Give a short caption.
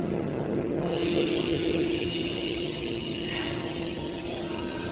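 Sliding table saw with a 250 mm, 72-tooth crosscut blade running at speed and sawing across a plywood panel.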